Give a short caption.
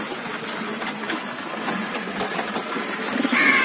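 Domestic pigeons cooing in their loft, with scattered clicks and knocks.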